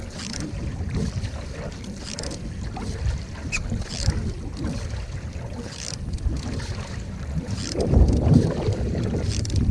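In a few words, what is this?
canoe paddle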